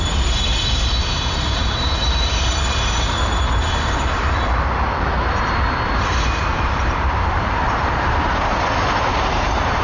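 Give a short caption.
Container freight train rolling past: a steady rumble of wheels on rail.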